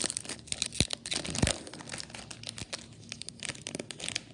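A Topps Chrome trading card pack's wrapper being torn open and crinkled by hand: a dense run of crackles and snaps, busiest in the first two seconds and thinning toward the end.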